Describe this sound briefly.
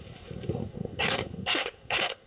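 G36 airsoft rifle firing single semi-automatic shots.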